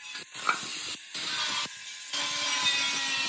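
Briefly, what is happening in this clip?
Handheld angle grinder with an abrasive disc on a yellow backing pad, grinding a steel cover: motor whine over grinding noise.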